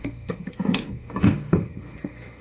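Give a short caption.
Scattered knocks, taps and clicks.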